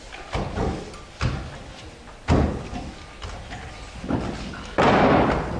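Scattered knocks and thumps of actors moving things about on a wooden stage, then one loud slam about four and a half seconds in that dies away over about a second.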